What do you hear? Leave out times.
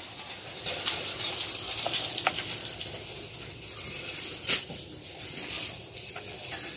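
Scattered small clicks, taps and scrapes from hands working the refrigerator's copper capillary tube and filter drier.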